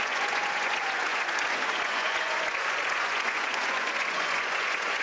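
Many people clapping together in steady, sustained applause.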